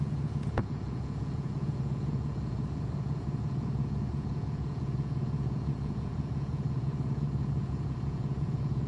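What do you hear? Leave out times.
Caterpillar C13 ACERT diesel engine of a 2009 NABI 40-foot suburban transit bus, heard on board: a steady low drone.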